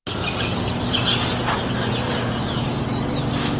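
Outdoor background ambience: a steady low hum with a few faint, short bird chirps scattered through it. The sound cuts out for a moment just after the start.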